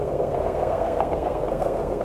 Whipping wind harps Kaunas, Lithuania
Recorded during the 'Environmental Sound Installation' workshop in Kaunas